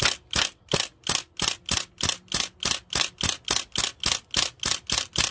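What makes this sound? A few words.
BB gun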